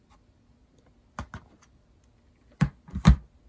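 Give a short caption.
Plastic CD jewel case being handled and opened: scattered clicks and knocks with light scraping.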